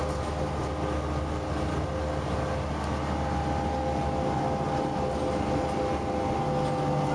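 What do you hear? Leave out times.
Cummins ISL9 diesel engine and Allison transmission of a 2011 New Flyer XD40 transit bus running steadily at highway speed, heard from inside the passenger cabin with road noise.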